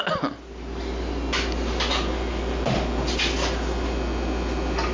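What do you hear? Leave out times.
Clicks and knocks from handling a Rival 18-quart roaster oven while its temperature dial is set for preheating.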